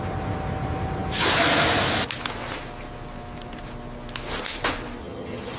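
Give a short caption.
Metallic clinks and taps of hose fittings being coupled over a steady machine hum.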